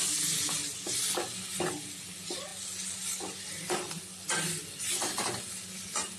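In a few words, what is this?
frying food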